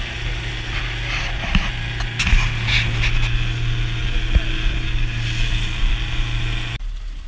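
Outboard motor running steadily at speed on a small aluminium boat, with the rush of water and wind and a few sharp thumps; the engine sound stops abruptly near the end.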